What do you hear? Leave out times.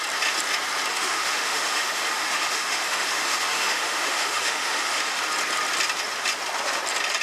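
Quad (ATV) under way on a rough trail: engine and drivetrain drone with a fast, steady mechanical rattle.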